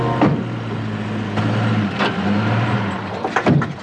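A car's engine running as it pulls up and stops, then a car door opening and shutting with a few sharp clunks near the end.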